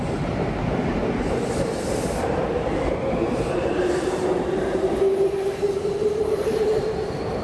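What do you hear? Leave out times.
Electric commuter train accelerating past, the whine of its VVVF inverter motors rising slowly in pitch over the running noise of wheels on rail.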